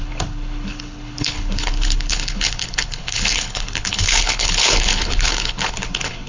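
Foil wrapper of a trading-card pack crinkling and tearing as it is ripped open by hand. The crackling is loudest about three and a half to four and a half seconds in.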